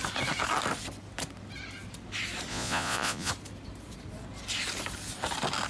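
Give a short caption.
Paper pages of a spiral-bound sketchbook being turned by hand, rustling in about three short bursts.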